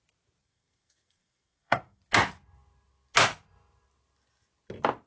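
A chisel struck three sharp blows into a small wooden block, splitting it along the grain to free the threaded insert nuts set in it, with a brief metallic ring after the blows. A few lighter knocks follow near the end.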